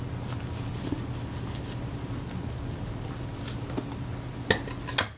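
Small clicks and taps from handling a stripped-down Kodak Retina IIIS camera body, with a few sharper knocks near the end, over a faint steady hum.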